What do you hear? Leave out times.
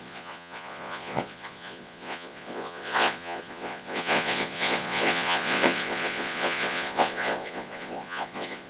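Close-up chewing and biting into a flaky red bean pancake.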